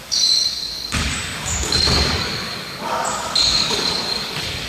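Basketball being dribbled on a hardwood gym floor, with repeated low thumps, and sneakers squeaking in short high squeals as players cut and stop. Players' voices are heard between them.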